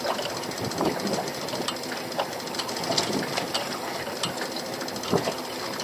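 Fishing reel being wound in on a boat rod with a mackerel hooked, a steady mechanical clatter with a few scattered knocks.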